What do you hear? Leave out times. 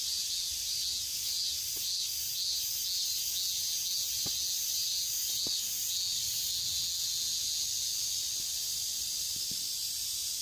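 Insect chorus in the grass: a steady, high-pitched chirring made of quick pulses.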